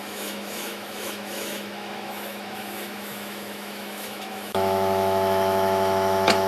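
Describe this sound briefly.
A wooden stick scraping and rubbing as it spreads a dark liquid finish over wood, with a few sharp taps.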